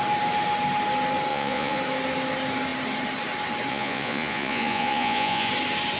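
Small rice huller running steadily as paddy feeds down from its hopper to be husked, with a constant whine over a grainy rushing noise.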